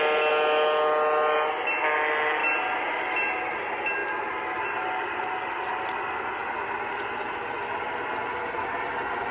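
The sound system of an MTH Proto-Sound 2 Union Pacific propane turbine model locomotive sounds its horn: one long blast, then a short one about two seconds in. After that comes the steady rumble of the train's cars rolling along the track past the microphone.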